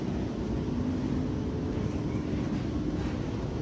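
Steady low rumble of a Eurotunnel shuttle train running through the Channel Tunnel, heard from inside a carriage, with a faint steady hum over it.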